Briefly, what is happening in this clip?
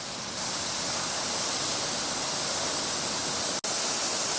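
Water from a fire hydrant sheared off by a vehicle, gushing uncontrolled about 30 feet into the air and crashing back onto the pavement as a loud, steady rush.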